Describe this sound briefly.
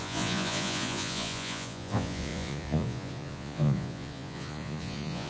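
Soaked chickpeas and water poured from a plastic drum into a large steel pot.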